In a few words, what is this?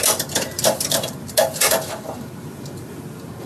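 knitting machine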